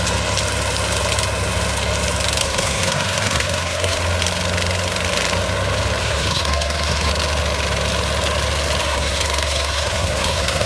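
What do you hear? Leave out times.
Tracked marsh vehicle running steadily as it mows through marsh grass with its front-mounted cutter head.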